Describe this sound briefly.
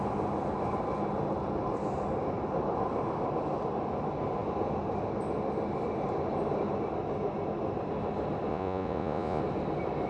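Panama Metro Line 2 train running along an elevated track, heard from inside the passenger car: a steady rumble and hiss of wheels and motors.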